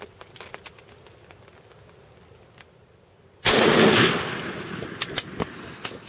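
A single loud shotgun blast about three seconds in, its echo fading over about a second. Scattered light clicks and rustles come before and after it.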